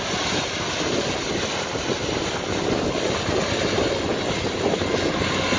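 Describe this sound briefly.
Kubota DC70 combine harvester's diesel engine and threshing machinery running steadily as it cuts rice.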